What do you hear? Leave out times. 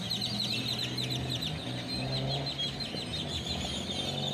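Hundreds of tordos (blackbirds) chattering together in a roost tree, a dense mass of overlapping chirps and calls. Road traffic passes beneath it.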